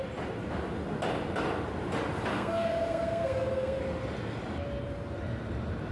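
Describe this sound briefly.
New York City subway train pulling into the station and slowing to a stop, its wheels clattering with sharp clacks over the rail joints.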